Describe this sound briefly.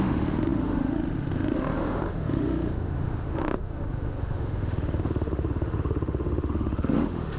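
KTM 500 EXC-F's single-cylinder four-stroke engine running at steady revs while the bike is held up in a wheelie.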